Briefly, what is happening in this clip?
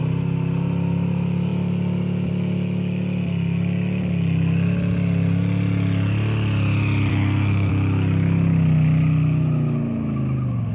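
V8 car engine held at high revs during a burnout, the rear tyres spinning into a cloud of smoke.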